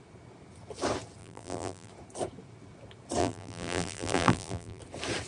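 Hands kneading mashed boiled soybeans and brown-rice koji in a stainless-steel pot for miso: faint, irregular squishing and crumbly crunching as the handfuls are squeezed and turned, beginning about half a second in.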